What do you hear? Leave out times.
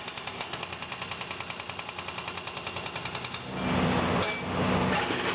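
Excavator-mounted hydraulic rock breaker hammering granite boulders in a rapid, steady run of blows, pausing briefly a few times.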